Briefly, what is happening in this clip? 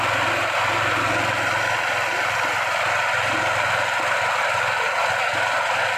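A KD 500 WG mini rice milling machine running steadily under load as it mills paddy into white rice. The loud, even machine noise does not change and has a low hum beneath it.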